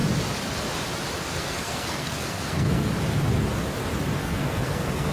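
Steady heavy rain with thunder rumbling, a louder roll of thunder swelling about halfway through.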